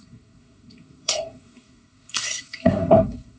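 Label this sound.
pouring liquid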